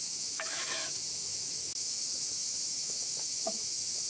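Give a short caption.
Steady high-pitched insect chirring.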